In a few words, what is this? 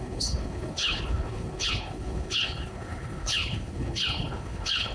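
sparrow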